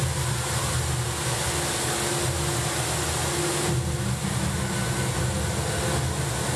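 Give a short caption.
Steady, loud low rush of the Rain Vortex, a very tall indoor waterfall dropping in a ring of falling water into the pool below.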